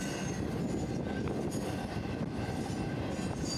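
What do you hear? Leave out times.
Double-stack intermodal well cars of a long freight train rolling past close by: a steady, loud rumble and rattle of steel wheels on rail. Short high wheel squeals come now and then.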